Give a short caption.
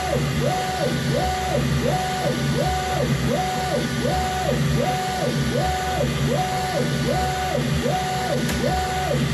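Bambu Lab P1S 3D printer printing.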